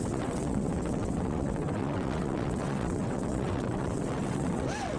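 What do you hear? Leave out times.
Steady wind rush buffeting the microphone as a small motorboat runs across choppy water, with the hull and water noise underneath.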